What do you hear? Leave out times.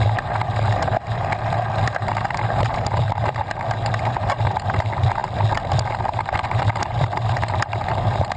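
Mountain bike ridden over a rough dirt trail, heard from a camera on the bike or rider: a steady rushing noise with constant small knocks and rattles from the bumpy ground.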